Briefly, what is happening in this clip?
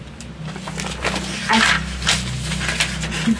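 Soft paper rustling and scraping as the glossy pages of a printed cosmetics catalog are handled, in short bursts over a low steady hum.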